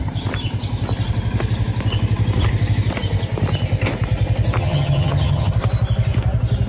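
Motorcycle engine idling with a steady low putter that grows louder in the middle, with scattered crunches of footsteps on a gravel dirt road.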